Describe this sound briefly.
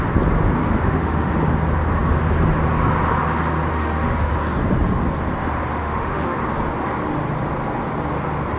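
Wind buffeting the microphone: a steady low rumble with a rushing hiss above it, swelling and easing a little.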